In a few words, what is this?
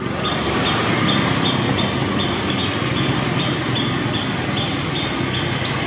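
outdoor ambience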